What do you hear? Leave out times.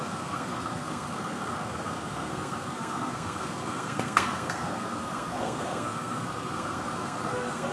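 Steady roar of a glassblowing hot shop's gas-fired furnace and glory hole burners.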